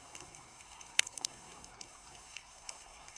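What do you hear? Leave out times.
Underwater ambience picked up through a GoPro's housing on a reef 80 feet down: a faint hiss scattered with sharp clicks, over a faint steady hum and a low pulsing drone that comes and goes.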